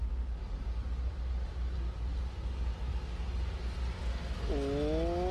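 Wind buffeting the microphone of a camera on a moving bicycle: a steady, loud low rumble. About four and a half seconds in, a long drawn-out call starts and rises in pitch.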